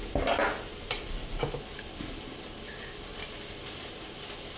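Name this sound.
kitchen utensils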